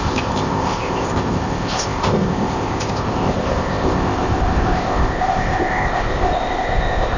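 Tram standing at a stop, its electrical equipment giving a steady hum with a few held whining tones, with a few sharp clicks and knocks. A low rumble builds near the end.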